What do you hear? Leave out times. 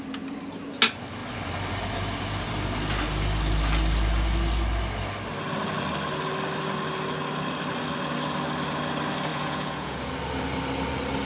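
Sharp metal clicks and knocks as a T-handle chuck key tightens the jaws of a three-jaw lathe chuck on a steel sleeve blank, over a steady machine-shop hum.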